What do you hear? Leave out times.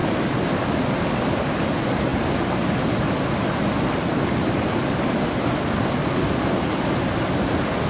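Small woodland waterfall on a stream swollen by heavy rain, muddy water pouring over a rock ledge and splashing steadily and loudly.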